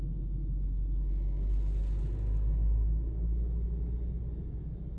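Vehicle driving on a paved road, heard from inside its cab: a steady low engine and road rumble that swells a little two to three seconds in.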